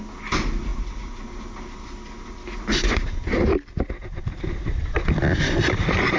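Handling noise from the camera being picked up and carried: rubbing and bumping on its microphone in several bursts, the longest in the last couple of seconds, over a steady low rumble.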